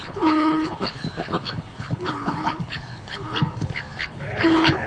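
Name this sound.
animal calls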